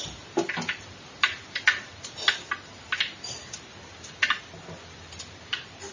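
Fenugreek and other whole spice seeds popping in hot oil in a metal pan as they temper: sharp, irregular pops, about two a second, fainter toward the end.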